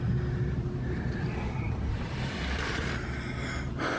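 Low, steady rumble of a vehicle engine, with a click about three seconds in and a short, louder rustling burst near the end.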